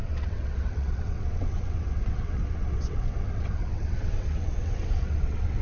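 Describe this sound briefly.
Steady low rumble of a car engine idling, fitting the 2022 Corvette Stingray's 6.2-litre V8, growing slightly louder over the stretch.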